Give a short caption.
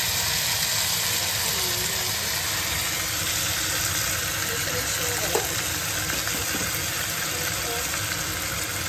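Beef, tomato and spices sizzling in a hot wok as a wooden spatula stirs them, over a steady low hum.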